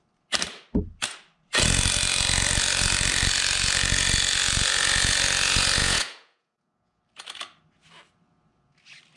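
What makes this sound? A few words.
impact wrench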